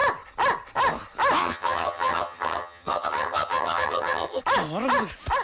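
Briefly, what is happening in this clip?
A large dog barking rapidly over and over.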